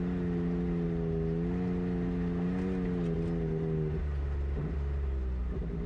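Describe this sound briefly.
A vehicle engine running while under way.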